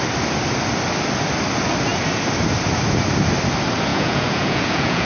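Floodwater pouring through the open crest gates of Srisailam Dam's spillway and crashing into the river below: a steady, unbroken rush of falling water and spray.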